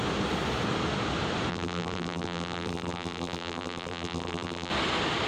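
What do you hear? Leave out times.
E6 series Komachi shinkansen pulling out of the station and gathering speed past the platform: a steady running noise that builds.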